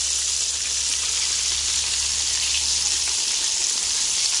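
Flour-coated chicken drumsticks deep-frying in hot oil in an aluminium pot: a steady sizzle with small scattered pops.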